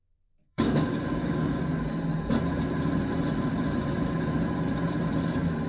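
A large drill press running steadily, its motor humming under a broad mechanical whirr; it cuts in suddenly a little under a second in after near silence, with a sharp click about two and a half seconds in.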